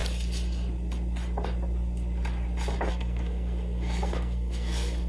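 Pages of a hardcover picture book being opened and turned: faint paper rustles and light taps, busier near the end, over a steady low hum.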